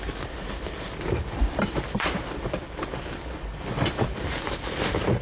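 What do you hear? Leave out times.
Items being handled and shifted in a plastic toolbox: scattered light clicks and knocks.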